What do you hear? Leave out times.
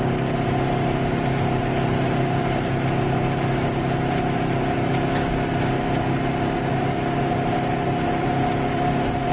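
Goggomobil's small air-cooled two-stroke twin engine running steadily under way at an even speed, with road noise.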